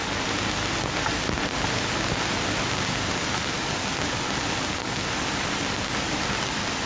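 Steady hiss with a few scattered clicks and crackles: the surface noise of an old 1930s optical film soundtrack, with no other sound above it.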